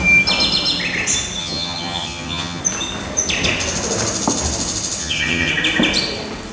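Many bird-like whistles overlapping: high held tones at several different pitches and fast trills, imitating a dawn chorus of birdsong. They thin out and drop in level about six seconds in.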